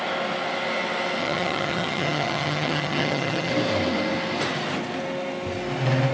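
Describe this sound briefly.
iRobot Roomba i3 robot vacuum running, a steady motor whine over brush and suction hiss as it cleans a wooden floor along the edge of a rug.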